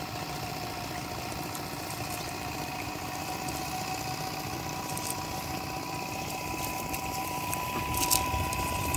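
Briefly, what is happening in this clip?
Steady drone of an engine running at a constant speed, two even tones over a low rumble.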